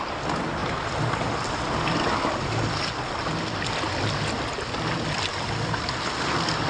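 Wind buffeting the microphone over sea water washing, a steady rush with irregular low thumps.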